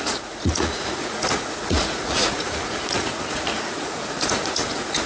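Close-miked mukbang eating sounds: quiet chewing of braised cutlassfish and rice, with light clicks of chopsticks against bowls and two soft thumps about a half and one and a half seconds in.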